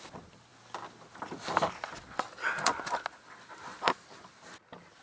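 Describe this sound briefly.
Irregular clicks, knocks and rustles of canoe-trip gear being handled, with a few sharper knocks spread through.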